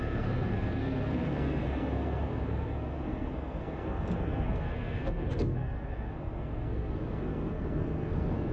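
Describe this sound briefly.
Heavy diesel tow truck's engine running steadily close by, with highway traffic passing.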